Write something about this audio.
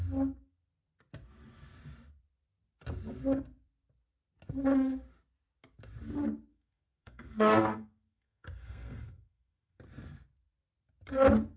Pushing Pulling Chair Table Wooden Furniture Across Floor Squeak Pack
Chair, Concrete, Dining-Room, Domestic, Foley, Furniture, Hard, House, Kitchen, Lounge, Moving, Pulling, Push, Pushing, Slide, Squeak, Tug, Wooden, Wooden-Chair, Wooden-Table